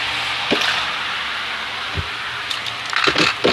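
Handling noise from the camera being picked up and moved: a faint click, a soft thump, then a quick cluster of sharp clicks and knocks near the end, over a steady hiss.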